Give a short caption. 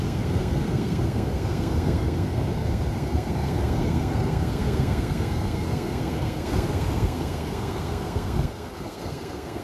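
Sea surf breaking and washing onto a sandy beach in a steady roar, with wind buffeting the microphone.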